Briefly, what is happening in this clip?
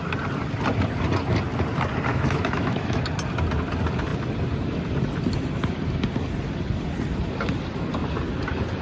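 Exmoor-built miniature steam locomotive running along the track, heard from the cab.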